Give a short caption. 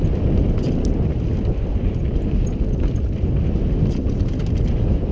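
Mountain bike descending a steep, rocky, sandy trail at speed: wind rushing over the microphone and tyre rumble, with frequent clicks and rattles as the bike bounces over rocks and ruts.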